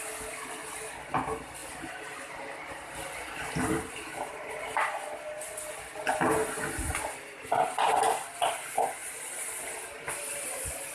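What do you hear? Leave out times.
A wire-mesh strainer stirs bean sprouts in an aluminium pot of boiling water: faint bubbling.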